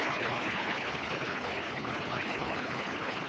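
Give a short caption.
Heavy thunderstorm rain falling, a steady even hiss.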